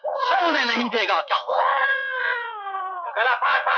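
A newborn baby crying: a run of high, wailing cries, with one longer falling cry in the middle.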